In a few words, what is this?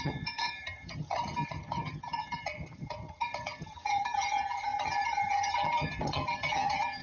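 sheep bell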